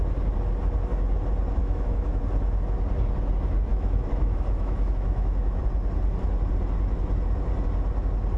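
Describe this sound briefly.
Inside the cab of a semi-truck cruising at highway speed: the diesel engine and road noise make a steady low drone.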